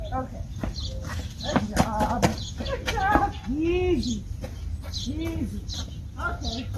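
Short vocal sounds with a rising and falling pitch between about one and a half and five and a half seconds in, with a few sharp clicks around one and a half seconds in. Small birds chirp again and again in the background.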